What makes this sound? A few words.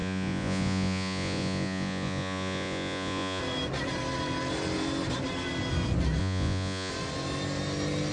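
race car engine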